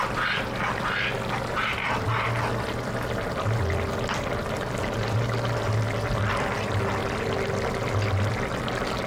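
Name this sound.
spoon stirring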